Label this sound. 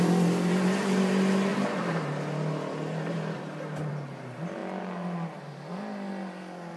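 car engine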